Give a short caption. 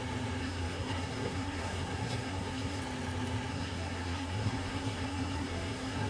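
Steady electric fan hum from the running kitchen appliances.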